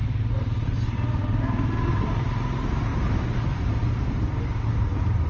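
Motorcycle engine running steadily at cruising speed, heard from the rider's seat.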